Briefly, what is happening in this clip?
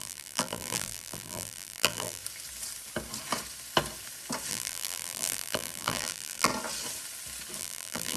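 Minced garlic sizzling in hot oil in a stainless steel frying pan while a metal spoon stirs it, the spoon scraping and knocking against the pan many times at an uneven pace.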